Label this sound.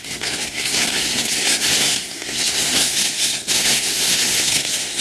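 plastic bag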